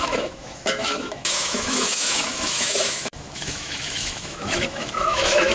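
Thick curry simmering in an aluminium pot over a wood fire, with a ladle stirring through it. The sound cuts off abruptly a little past halfway and then resumes more quietly.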